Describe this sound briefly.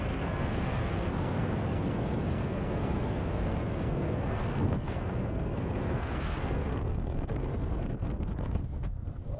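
Freefall wind buffeting a skydiver's helmet-camera microphone.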